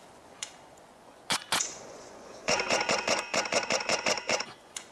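Airsoft rifle with a Polarstar compressed-air engine firing: two single shots about one and a half seconds in, then a rapid burst lasting about two seconds, with a high ringing tone through the burst.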